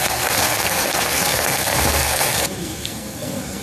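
Egg balls deep-frying in hot oil: a dense sizzle full of small crackles, which drops abruptly to a quieter, steady sizzle about two and a half seconds in.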